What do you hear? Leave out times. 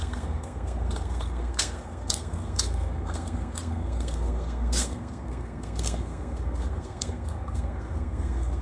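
Close-up chewing and wet mouth sounds of someone eating mutton curry and rice by hand, with many sharp lip smacks and clicks scattered throughout. A low steady hum runs underneath.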